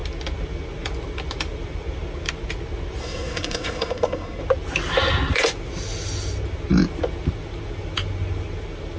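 Close-miked eating and food-handling sounds: scattered small clicks and crackles, with a louder burst of crackling about five and a half seconds in and a dull knock about seven seconds in.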